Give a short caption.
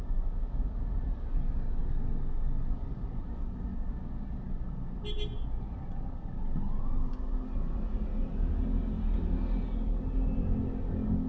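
City street traffic.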